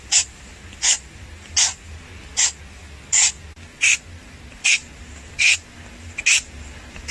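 Felt-tip marker nib scratching across paper in short, quick hatching strokes, about ten of them at an even pace of roughly one every three-quarters of a second.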